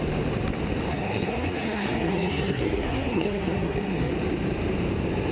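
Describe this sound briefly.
Go-kart engine heard from onboard while racing: it runs loudly and constantly, its pitch rising and falling as the driver goes on and off the throttle through the corners.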